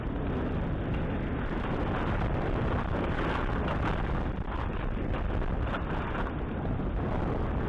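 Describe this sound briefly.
Loud, steady rushing wind noise on a skier's camera microphone during a fast downhill run, mixed with skis sliding over packed groomed snow.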